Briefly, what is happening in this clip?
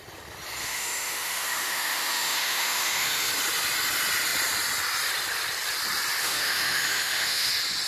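Steam hiss from an LMS Black Five 4-6-0 steam locomotive, its cylinder drain cocks open as it pulls away.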